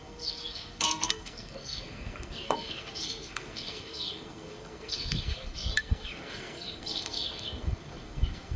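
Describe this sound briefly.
Small birds chirping in short, repeated high calls throughout.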